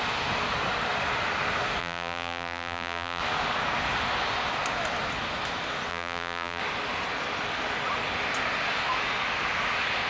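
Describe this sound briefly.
Steady rushing jet-engine noise from an Airbus A380 moving along the runway.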